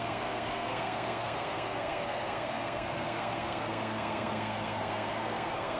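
Fendt tractor's diesel engine running hard and steady while the tractor is bogged down in deep mud.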